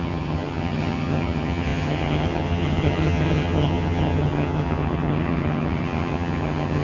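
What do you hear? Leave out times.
City street traffic.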